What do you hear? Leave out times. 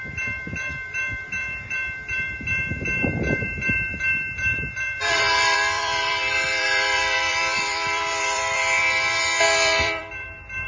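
Diesel locomotive air horn blowing a multi-note chord.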